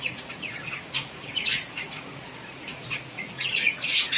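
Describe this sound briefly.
Caged budgerigars chattering: a string of short chirps.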